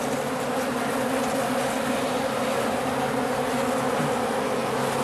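Many honeybees buzzing steadily around an opened hive box as a frame of brood comb is lifted out, an even, unbroken hum.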